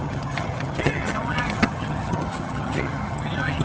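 Football players' shouts and calls across the pitch, short and unintelligible, over a steady background hiss, with a few sharp knocks about a second in, near the middle and near the end.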